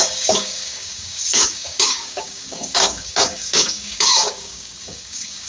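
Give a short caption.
A spatula scraping and knocking against a metal wok as pork pieces are stirred in soy sauce.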